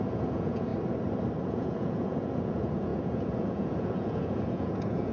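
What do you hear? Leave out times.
Steady airliner cabin noise: the aircraft's engines and airflow droning evenly in flight, with a few faint steady tones running through the drone.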